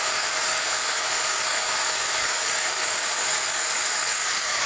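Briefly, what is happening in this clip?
REMS Amigo portable electric pipe threader running in reverse to back the die head off the freshly cut pipe thread. The motor starts with a quick rising whine and runs steadily.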